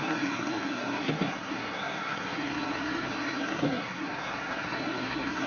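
Wood-Mizer LT40 sawmill's engine idling steadily, with a couple of faint knocks about a second in and about three and a half seconds in.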